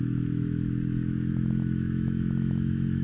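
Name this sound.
motorcycle engine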